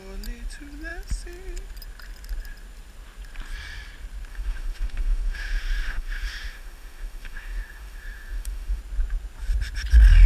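Wind and handling noise on a head-mounted camera as a climber moves against a tree trunk, with a low rumble throughout and a loud low thump-like surge near the end. A person's voice is heard briefly near the start.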